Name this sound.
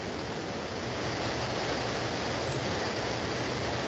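room tone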